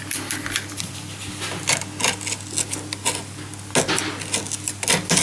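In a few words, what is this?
scraper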